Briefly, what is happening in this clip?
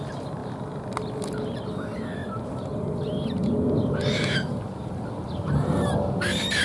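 Birds calling by a reedy pond: short chirps from small birds scattered throughout.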